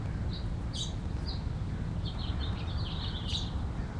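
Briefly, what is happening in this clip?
Wild birds chirping and calling outdoors.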